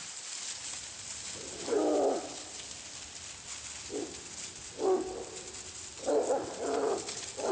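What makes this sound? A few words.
puppy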